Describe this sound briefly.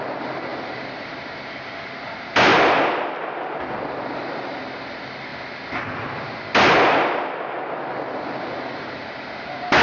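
Gunshots from a Glock 41 pistol in .45 ACP, fourteen in all, each ringing briefly off the walls of an indoor range lane.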